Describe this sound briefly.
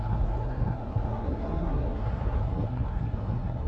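Steady road and engine noise of a car driving in city traffic, with a pitch that rises and falls now and then.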